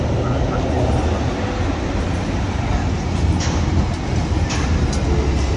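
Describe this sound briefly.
City street traffic: a steady low rumble of vehicles passing along a busy downtown avenue.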